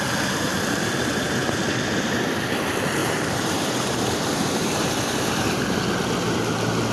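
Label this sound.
running water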